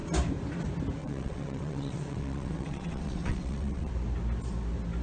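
A steady low machine hum, with one sharp knock about a third of a second in and a few faint ticks after it.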